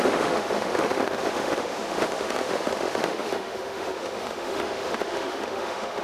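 Offshore race boat's engine running flat out at a distance, a crackling drone that gradually fades.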